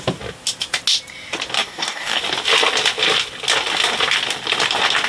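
Plastic bag of potting mix crinkling as the soil is poured out of it into a plastic pot, with a sharp click about half a second in.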